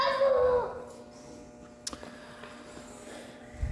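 A short, high voice sound with a slight fall in pitch, lasting under a second, followed by a single sharp click about halfway through and a soft low thud near the end.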